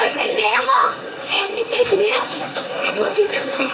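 Long-tailed macaques calling: a run of short, high, wavering squeals and chirps, several overlapping.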